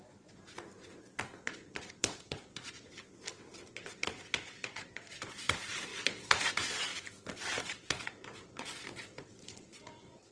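Metal spoon mashing steamed sweet potato in a plastic bowl: many short clicks and scrapes of the spoon against the bowl, busiest and loudest from about six to eight seconds in.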